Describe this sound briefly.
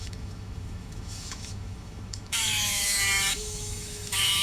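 Ladybug bristlebot's tiny vibration motor buzzing as the robot scuttles across a tile floor.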